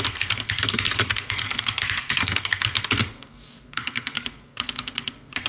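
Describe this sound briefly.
Typing on an HK Gaming GK61 60% keyboard with Gateron Silver optical linear switches and double-shot ABS keycaps.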